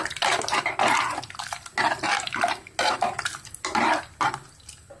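Metal ladle stirring a thick coconut-milk vegetable stew in an aluminium pressure cooker, scraping and clinking against the pot in quick, irregular strokes, with a sharp knock at the start. The stirring stops about a second before the end.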